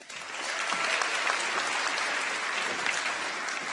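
Audience applause, building over the first half-second, holding steady, then thinning out near the end.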